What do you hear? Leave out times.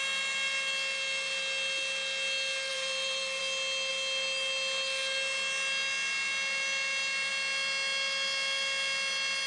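Dremel rotary tool on a flex-shaft pen attachment running at steady speed with a high whine, its diamond-plated cutting wheel grinding into a glass pipe.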